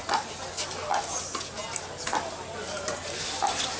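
Pickleball paddles striking the plastic ball back and forth in a rally: four sharp pops about a second apart.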